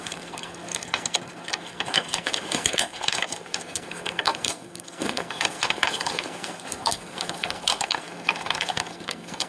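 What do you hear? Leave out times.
Plastic air diverters being worked into place beside a car's radiator and A/C condenser by gloved hands: scattered clicks, taps and rustles.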